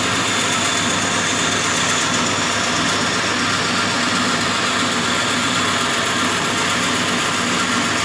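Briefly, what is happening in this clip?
Homemade bandsaw with wooden wheels running steadily while its blade cuts through a thick wooden block, the motor hum and the sawing noise holding an even level throughout.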